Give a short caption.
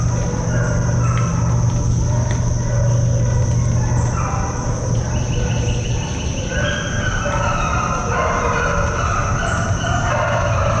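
A pack of deer hounds baying on a running deer's trail.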